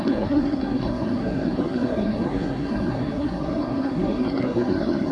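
BNSF intermodal freight train passing, a steady low rumble with a constant hum.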